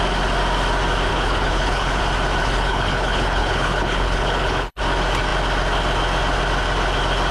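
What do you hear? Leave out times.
A fishing boat's inboard diesel engine running steadily with a low, even drone.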